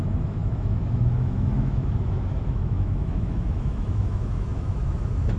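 Steady low rumble and hum of a railway station platform beside standing passenger trains, echoing under the station's high roof; it drops out briefly near the end.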